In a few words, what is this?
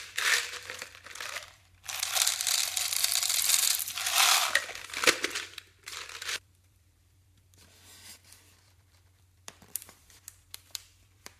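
plastic packaging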